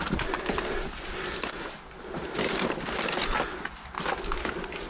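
Footsteps crunching over debris, with scattered crackles and clicks, in two stretches: one near the start and one around the middle.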